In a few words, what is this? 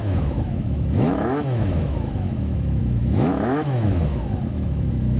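motorcycle engine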